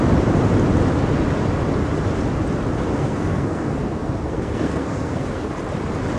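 Steady rushing noise of wind and sea water, with no clear engine note, easing off a little as it goes.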